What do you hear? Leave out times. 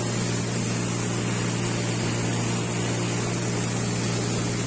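A light propeller aircraft's engine and propeller running steadily, heard inside the cabin as a low, even hum with a rush of air noise over it.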